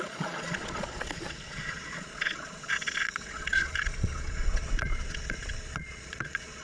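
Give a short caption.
Underwater sound of a dredge diver prying at a bedrock crack with a steel bar: sharp clicks and scrapes of metal on rock, with rumbling bursts of exhaled air bubbles from the regulator, over the steady hum of the dredge engine carried through the water.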